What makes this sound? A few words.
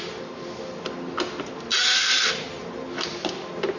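electric screwdriver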